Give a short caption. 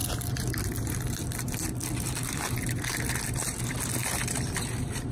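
Aluminium foil crinkling and crackling as hands unwrap it from around a small toy car.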